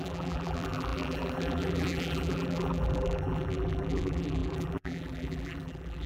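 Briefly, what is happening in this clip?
Motor scooters and other road traffic passing close by, engine notes rising and falling as vehicles go past.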